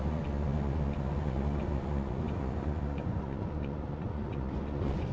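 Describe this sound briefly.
Semi-truck's diesel engine and road noise heard from inside the cab while driving.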